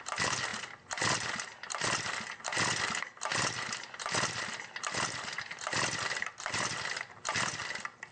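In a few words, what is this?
recoil starter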